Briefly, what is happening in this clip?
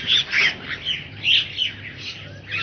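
A mixed flock of feeding crows, mynas and pigeons calling.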